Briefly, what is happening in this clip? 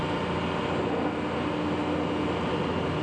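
Pak-Mor rear-loader garbage truck running at the curb with its hydraulics working, a steady whine over the engine drone, and a few sharp knocks as carts are tipped at the rear hopper.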